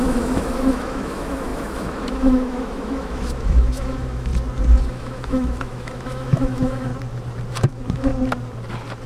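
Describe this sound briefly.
Honeybees buzzing in large numbers around open hives: a dense, wavering drone, with scattered knocks and clicks of wooden hive frames and boxes being handled.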